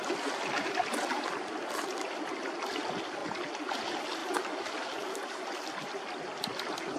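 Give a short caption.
Small waves lapping at the lakeshore: a soft, steady wash of water with little splashes and trickles throughout.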